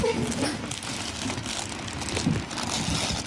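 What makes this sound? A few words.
plastic bag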